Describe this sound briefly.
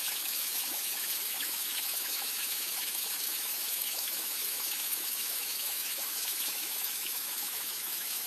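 Steady rain with rainwater running, an even rushing noise that does not let up.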